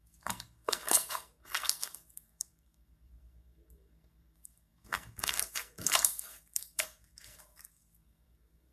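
Clear glitter slime being stretched and folded by hand, giving rapid runs of small pops and crackles in two bouts a few seconds apart.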